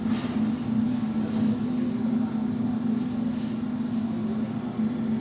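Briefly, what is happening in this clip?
Steady, unbroken drone of a vacuum pump running, such as a helium leak detector's pump, with a strong low hum.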